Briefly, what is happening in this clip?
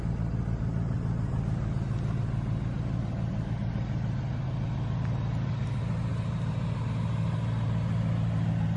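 Porsche Panamera Turbo's 4.0-litre twin-turbo V8 idling with a steady low hum.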